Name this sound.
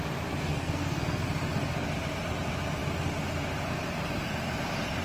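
diesel engine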